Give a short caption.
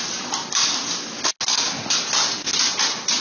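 A dog's claws scrabbling and clicking on a hardwood floor as it braces and pulls in a tug-of-war, in irregular scratchy bursts.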